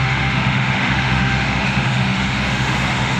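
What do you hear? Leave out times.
Diesel train engine running steadily with a low hum as the train pulls slowly out of the station.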